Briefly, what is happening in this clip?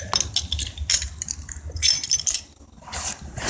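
Close handling noise.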